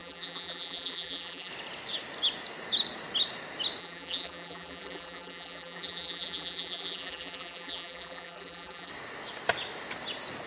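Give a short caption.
Songbird singing outdoors.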